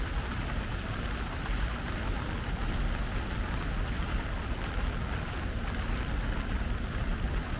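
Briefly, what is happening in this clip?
Steady rain falling on an umbrella overhead and on wet paving, an even hiss with a low rumble underneath.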